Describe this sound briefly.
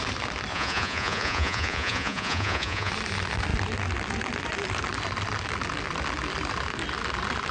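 Steady rain falling on paving and trees, with many separate drops ticking close by, over a deep rumble.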